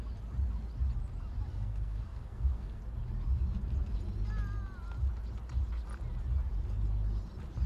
Tempelhofer Feld, Berlin, Deutschland - ambience with soundsystem
I was looking for flocks of starlings, but a stupid sound system somewhere at the edge of the park was dominating the acoustic scene. anyway, it reflects the various activities going on at the former airfield.
(SD702, 2xNT1, amplified above natural levels)
Germany